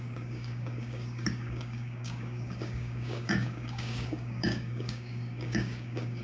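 Metal fork clinking against the serving bowl while picking up salad and chicken: four sharp, irregular taps, the loudest two a little past the middle, over a steady low hum.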